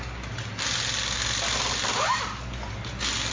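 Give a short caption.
Pneumatic impact wrenches rattling in repeated short runs, each with a rising whine as the tool spins up, loosening bolts during a Top Fuel dragster engine teardown. A steady low hum runs underneath.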